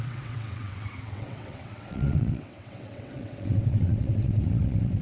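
Motor scooter in motion through traffic: a low engine-and-traffic rumble with a short loud burst a little after two seconds, then a louder rumble from about two thirds of the way in.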